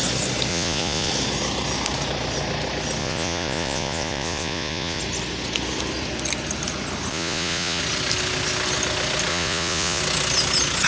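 Steady outdoor street noise with a low vehicle engine rumble. A faint steady hum joins for a few seconds near the end.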